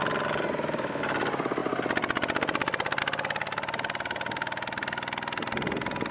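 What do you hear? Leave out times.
Single-cylinder diesel engine of a Kubota two-wheel walking tractor (RT140), a fast, steady chugging as it works under load pulling a trailer loaded with rice sacks through deep mud. Its note shifts now and then.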